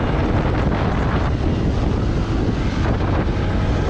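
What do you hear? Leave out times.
Steady loud wind rush buffeting the microphone of a camera on a motorcycle riding at speed, covering the bike's own engine.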